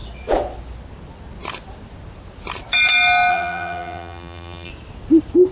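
A few sharp clicks, then a metallic clang that rings for about a second. Near the end a greater coucal starts its deep hooting call, three low 'poop' notes about four a second, each louder than the last.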